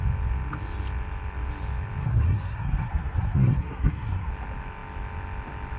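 Low, uneven wind rumble on the microphone over a faint steady hum, with a few soft swishes about a half to two and a half seconds in.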